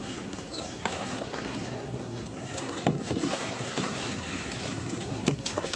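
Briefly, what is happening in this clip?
Canoe being paddled off from a rocky shoreline: a steady rush of wind and water.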